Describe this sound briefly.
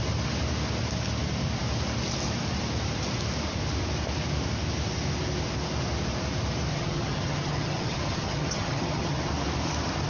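Steady forest ambience.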